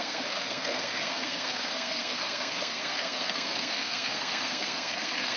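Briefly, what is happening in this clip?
Water running over rocks in a small garden stream and waterfall, a steady rush that grows gradually louder.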